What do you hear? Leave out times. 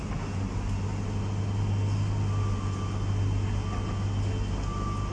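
Diesel engine of a Liebherr excavator running steadily under digging work, a constant low drone.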